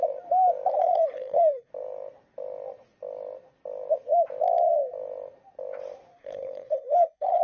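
Doves cooing: a quick run of short, low, throaty coos, some notes rising and falling in pitch.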